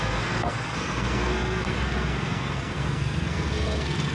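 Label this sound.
drill housing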